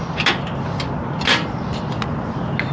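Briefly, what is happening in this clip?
Irregular clicks, knocks and light clatter of camping gear handled on a wooden picnic table while a portable butane stove is set up and its gas canister loaded.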